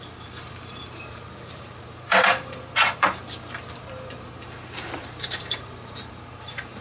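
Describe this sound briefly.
Sharp clinks and taps of small ceramic dishes set down on a countertop and touching a glass mixing bowl, scattered through with no steady rhythm.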